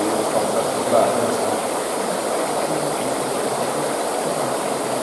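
Compressed air at about 2 bar forced through rows of 1.5 mm holes in pipework under 50 mm of water, giving a steady hiss of bubbling, churning water.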